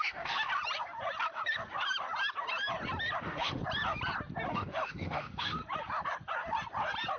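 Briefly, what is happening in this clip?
Many penned small dogs barking and yapping at once in a continuous, overlapping din that never lets up.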